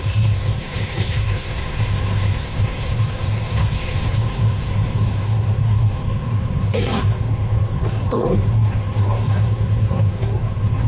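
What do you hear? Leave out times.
Pork belly frying in a pot as pork-cube broth is poured over it, the sizzle giving way to the sound of liquid sloshing and simmering. Two sharp knocks come later on.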